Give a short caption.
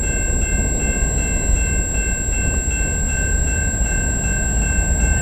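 Railway level-crossing warning bell ringing steadily over a low rumble from an approaching CN freight train.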